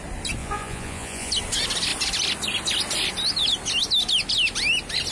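Young chestnut-bellied seed finch (curió) singing a rapid run of whistled notes, many sweeping downward, starting about one and a half seconds in.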